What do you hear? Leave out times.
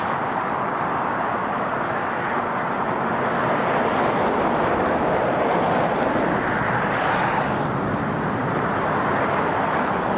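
Union Pacific rotary snow plow and its pushing locomotives working through deep snow, a steady rushing noise that swells a little now and then.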